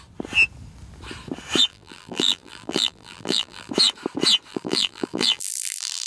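Foot bellows pump being stepped on repeatedly to inflate an inflatable kayak's chamber, each stroke a short squeaky wheeze of air, about two strokes a second and quickening toward the end. A steady hiss takes over near the end.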